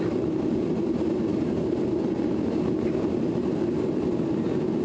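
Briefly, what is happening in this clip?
Steady, even drone inside the cabin of a Boeing 737-800 climbing after takeoff, from its CFM56-7B engines at climb power.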